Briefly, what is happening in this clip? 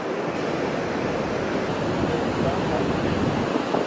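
Steady wash of surf and wind noise on the microphone, an even hiss with no distinct events.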